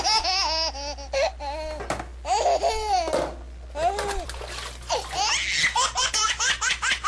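High-pitched laughter in quick repeated bursts, rising and falling in pitch.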